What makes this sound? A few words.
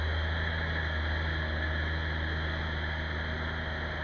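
engine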